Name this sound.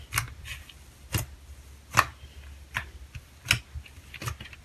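slime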